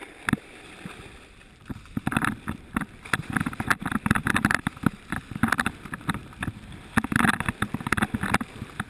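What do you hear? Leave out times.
Snowboard sliding and carving down packed snow.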